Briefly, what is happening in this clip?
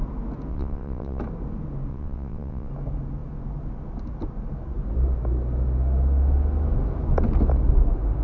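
Car cabin sound while driving in town: low engine and road rumble that swells and eases as the car speeds up and slows, with a few faint light clicks.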